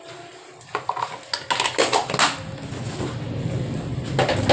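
Wire whisk stirring thick bakwan (vegetable fritter) batter in a stainless steel mixing bowl, scraping and clanking against the metal, loudest about two seconds in and again near the end. A low steady hum builds up underneath from about halfway.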